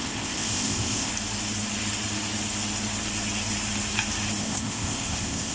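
Steady low hum of a kitchen appliance fan, with a faint hiss from the pan of bok choy and meatballs simmering in oyster sauce. A few light taps of wooden chopsticks against the pan come in the second half.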